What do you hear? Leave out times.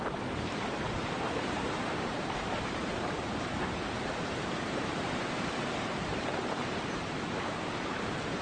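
Muddy floodwater rushing and breaking in waves: a steady, loud rush of turbulent water.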